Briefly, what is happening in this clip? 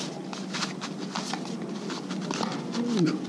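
Hands handling and opening a black cardboard box: scattered taps, clicks and scrapes of cardboard over a steady low hum.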